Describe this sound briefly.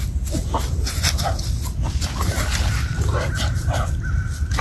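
Boxer dog leaping and landing again and again on dry fallen leaves, its paws crunching and rustling them in many short crackles, with a few brief high whines from the dog.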